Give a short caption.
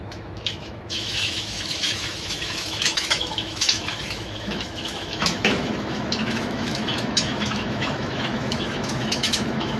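Chicken eggs cracked into hot oil in a wok: a few sharp knocks.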